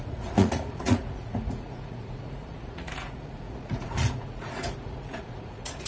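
Canon imageRUNNER fixing unit being handled: about half a dozen separate clicks and knocks of its plastic and metal parts as the web rod is locked in place and the assembly is set down on a table.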